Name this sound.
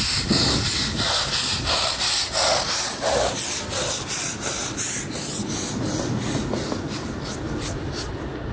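steam locomotive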